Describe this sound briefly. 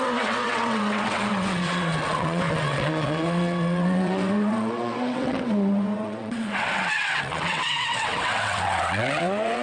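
Rally car engines revving hard and falling away again and again as cars brake, change gear and accelerate through a tight hairpin, with tyre squeal and skidding.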